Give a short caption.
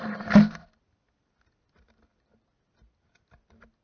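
Digging in soil with a hand digger: rough scraping and crunching of dirt and turf in irregular bouts.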